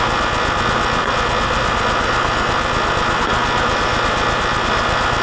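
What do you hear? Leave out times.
Steady hiss with five faint, short mouth clicks at irregular intervals: lips smacking softly on a tobacco pipe's stem while puffing.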